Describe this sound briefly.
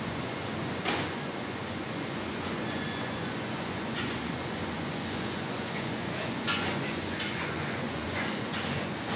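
Steady rushing noise of a gas wok burner running under a steel wok.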